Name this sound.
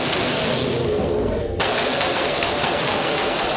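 pistol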